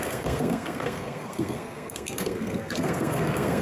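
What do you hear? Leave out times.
Many glass marbles rolling round a cardboard funnel, a dense rattle of rolling and small clicks as they knock against one another.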